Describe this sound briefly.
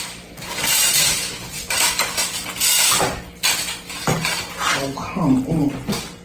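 Crisp fried chicken breading crackling in irregular bursts as a piece is torn apart by hand.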